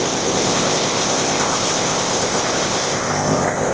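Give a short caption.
Daerim Lightning 105 brass pressurised kerosene stove burning at full pressure.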